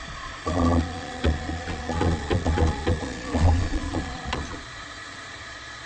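Bambu Lab P1S 3D printer's stepper motors whirring through a series of short moves at shifting pitches, with a few clicks, as the toolhead homes and runs auto-calibration. The motion runs from about half a second in until about four and a half seconds in, then settles to a quieter steady hum.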